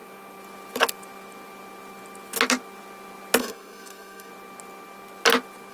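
Four sharp clicks a second or two apart from small metal jewelry findings and a hand tool being handled on a wooden bench; the second is a quick double click and the last is the loudest.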